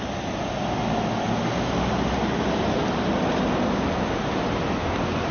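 City street traffic noise: a steady rush of passing vehicles that swells about half a second in and then holds.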